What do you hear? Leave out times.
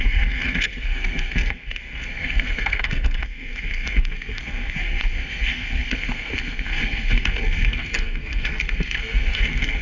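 A dog sled moving over a packed snow trail: its runners make a steady sliding noise on the snow, with frequent small clicks and knocks from the sled as it rides over bumps, over a low rumble.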